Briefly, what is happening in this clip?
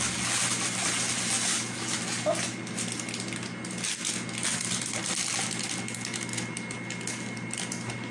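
Plastic bag of cake mix crinkling and crackling as it is squeezed and pulled at to get it open, with irregular clicks throughout. A steady low hum runs underneath.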